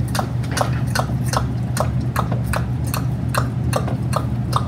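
Rapid, evenly spaced clicking, about two and a half clicks a second, over a steady low hum.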